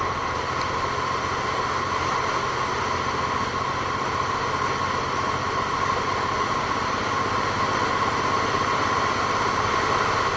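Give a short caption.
Steady vehicle running noise.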